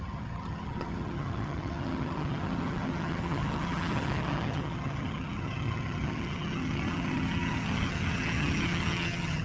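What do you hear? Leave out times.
A motor vehicle passing close by on the street.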